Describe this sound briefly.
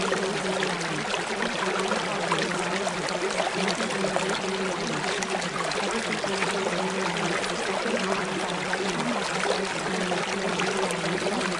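Steady sound of running water, like a flowing stream, with a faint low hum underneath that wavers slowly.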